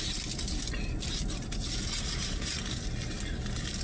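Steady low hum of a car cabin, with faint crinkling of a paper-and-foil sandwich wrapper being handled.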